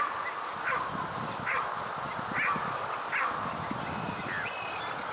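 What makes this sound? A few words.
animal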